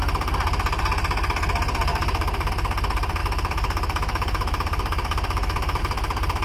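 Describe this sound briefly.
Swaraj 744 FE tractor's three-cylinder diesel engine running steadily with a fast, even chug while its hydraulics tip up a trolley loaded with soil.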